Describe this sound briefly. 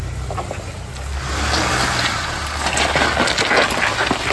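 A Chevrolet Colorado ZR2 pickup drives slowly past over a dirt and gravel trail.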